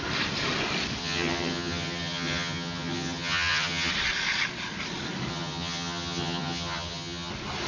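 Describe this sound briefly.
Water spraying from a Turbo Jet wand on a garden hose, set to a wide fan pattern: a steady hiss and splash of spray on a car's engine bay and front bumper, growing louder and softer in stretches.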